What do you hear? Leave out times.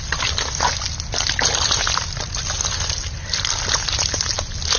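Bare hands digging and groping through thick wet mud: irregular squelches, wet slaps and sucking pops.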